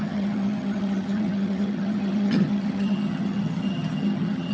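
A steady low engine hum of an idling vehicle, with a single sharp click about halfway through and a faint thin high-pitched tone coming in about three seconds in.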